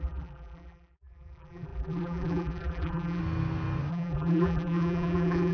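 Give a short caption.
Two-stroke snowmobile engine running along a trail, its pitch rising and falling repeatedly with the throttle.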